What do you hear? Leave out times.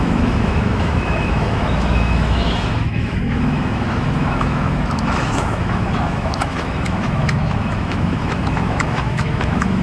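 Steady rumble of road traffic.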